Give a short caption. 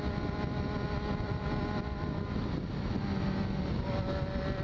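Yamaha XJ6's 600 cc inline-four engine running at steady cruising revs, with wind rushing over the microphone.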